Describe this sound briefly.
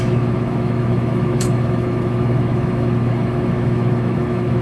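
Steady machine hum from kitchen equipment.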